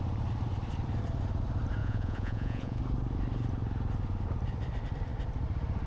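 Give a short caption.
Motorcycle engine running steadily at low speed.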